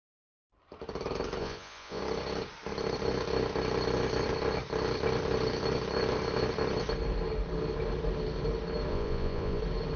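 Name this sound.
jackhammer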